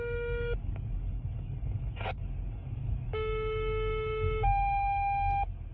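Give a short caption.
Fire dispatch radio heard inside a moving car.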